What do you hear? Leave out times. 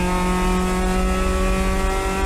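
Onboard sound of a Spec MX-5 race car's 2.0-litre four-cylinder engine pulling hard under full throttle, its pitch climbing.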